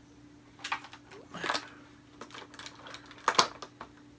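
Hands handling a small cardboard box and toy packaging: irregular clicks, taps and rustles, the loudest a sharp knock about three and a half seconds in.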